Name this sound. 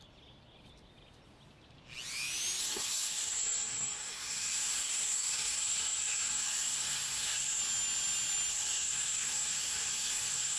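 rotary tool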